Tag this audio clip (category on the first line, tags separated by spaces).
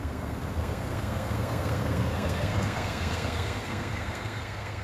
Sound effects > Vehicles
Tram Vehicle